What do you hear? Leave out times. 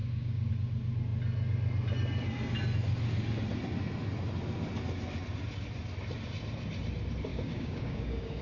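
Two GE diesel-electric freight locomotives, a CN ES44DC leading and a BC Rail C44-9WL trailing, approach under power.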